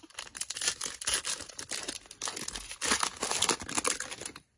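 Foil wrapper of a Panini Select football card pack crinkling and tearing as it is pulled open by hand: a dense run of irregular crackles, with a short pause near the end.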